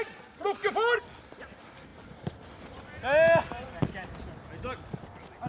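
Football players' short shouted calls across a training pitch, the loudest about halfway through, with a few sharp thuds of a football being kicked in between.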